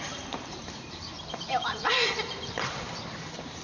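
Short giggles and vocal sounds from girls, with quiet stretches between them and a sharp tap near the end.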